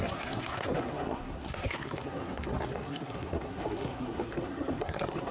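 Sea water lapping and splashing right at the microphone, which is held at the water's surface, with irregular small splashes and wind buffeting the microphone.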